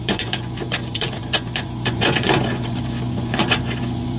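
Irregular small clicks and scrapes of a cable connector fitting being unscrewed by hand from an electrical box, over a steady low hum.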